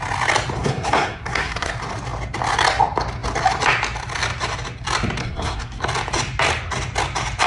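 Scissors cutting through a sheet of printer paper: a quick, uneven run of short snips as the blades work along a line.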